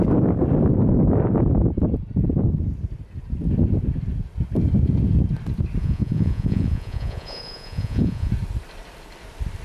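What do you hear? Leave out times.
Freight train rolling past on the rails, its diesel locomotives and cars making a steady low rumble. Heavy, gusting wind buffets the microphone and sets the loudest swells.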